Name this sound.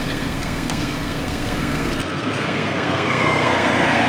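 vehicle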